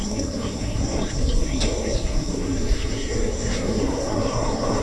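Insects trilling steadily, with a faint drawn-out call in the distance from about two seconds in until shortly before the end.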